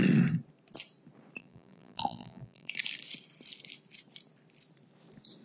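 The end of a chanted note fading out, then small mouth clicks and soft breathing close to a headset microphone, with sharp clicks about one and two seconds in and a breathy hiss in the second half.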